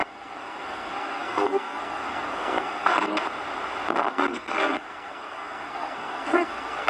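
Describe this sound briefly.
RadioShack 20-125 radio run as a ghost box, sweeping continuously through stations: a steady static hiss broken by clicks and clipped fragments of broadcast voices.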